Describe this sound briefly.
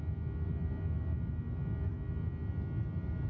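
Jet airliner cabin noise during the climb after takeoff: a steady loud rumble from the engines and airflow, with several steady whining tones above it.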